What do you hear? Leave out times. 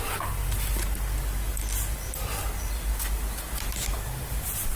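Computer mouse clicks, many of them at irregular intervals, over a low steady hum.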